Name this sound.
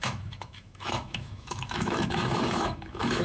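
pencil sharpener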